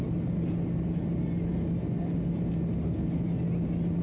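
Airbus A330-300 cabin noise in flight, heard from a window seat beside the wing: the steady drone of the jet engines and rushing air, with a constant low hum running through it.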